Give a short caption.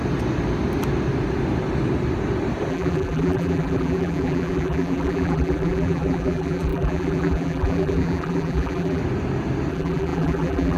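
Steady engine and airflow rumble inside an airliner cabin during descent, even and unbroken, with a faint thin whine above it.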